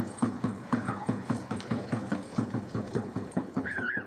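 A drum beating a steady, fast rhythm of about four to five strokes a second.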